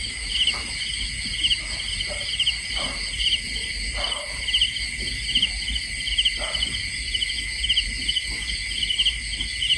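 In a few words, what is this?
insects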